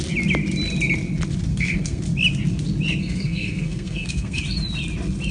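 Birds chirping in short, scattered calls over a steady low rumble from a phone being carried on the move.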